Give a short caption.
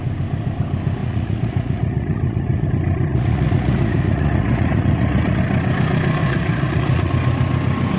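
Diesel locomotive hauling a container freight train approaching and passing: a steady low engine rumble that grows louder.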